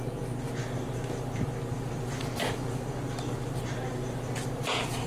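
Kitchen knife knocking sharply against a hard surface while cutting boiled potatoes: two clicks a bit over two seconds apart, the second louder, over a steady low hum.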